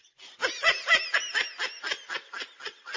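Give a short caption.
A person laughing.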